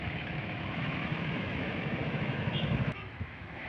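Cars driving past close by, loud engine and tyre noise from a white Toyota Innova. About three seconds in the sound drops suddenly to a quieter pass of another SUV.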